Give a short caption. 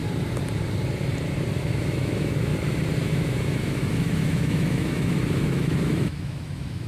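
Low rumble of a motor vehicle running nearby, growing gradually louder with a faint drifting engine note.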